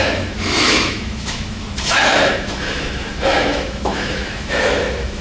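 A man breathing hard, one heavy breath about every second and a half, the loudest about two seconds in: catching his breath after a set of 25 burpees.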